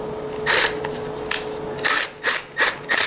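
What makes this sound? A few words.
cordless driver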